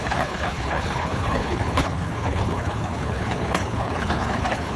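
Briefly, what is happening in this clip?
Heavy earthmoving machinery's diesel engine running steadily under load.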